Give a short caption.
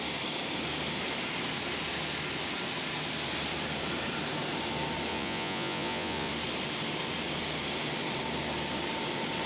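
Beechcraft Duchess twin-engine light aircraft in cruise, heard from inside the cabin.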